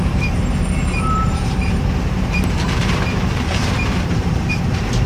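Bus engine running with a steady low rumble, heard from inside the cabin while the bus drives on a wet road. Faint short high beeps come every half second or so.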